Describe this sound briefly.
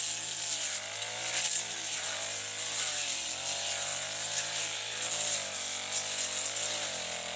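Chinese-made Honda-type four-stroke backpack brush cutter running at working speed while cutting through tall grass and weeds. Its engine pitch wavers up and down as the load on the cutting head changes, over a steady high hiss.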